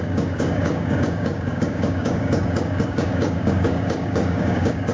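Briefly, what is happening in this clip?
Air-cooled 200cc single-cylinder two-stroke engine of a 2005 Yamaha Blaster running steadily through its FMF Powercore 2 exhaust, freshly rebuilt, with a rapid even firing beat.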